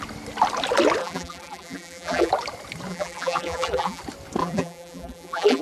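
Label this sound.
water lapping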